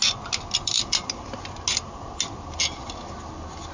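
Small sharp clicks and scraping ticks of a CZ 75 pistol magazine's base plate being worked onto the rails of the magazine body. A quick run of clicks comes in the first second or so, then a few single ticks spaced out after.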